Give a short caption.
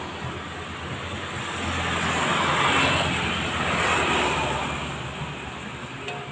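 Road traffic passing close by, a rushing noise that swells and fades as vehicles go past.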